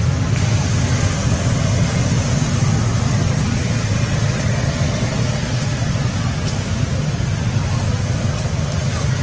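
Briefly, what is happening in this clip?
A steady, low outdoor rumble with a faint hiss above it.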